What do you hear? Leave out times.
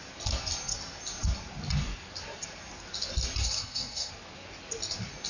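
Computer keyboard keys and mouse buttons clicking irregularly.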